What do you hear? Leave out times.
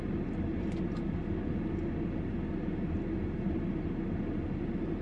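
Steady low rumble of a car running while parked, heard from inside the cabin.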